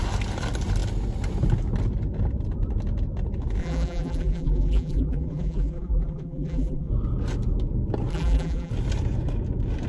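Low steady hum inside a car's cabin, with faint small rustles of a paper burger wrapper being handled.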